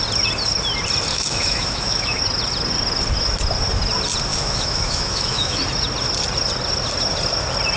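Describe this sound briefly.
Insects chirring steadily at a high pitch.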